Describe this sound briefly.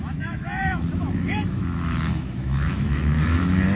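Several motocross dirt bikes racing around a dirt track. Their engines rev up and down over and over with rising and falling whines.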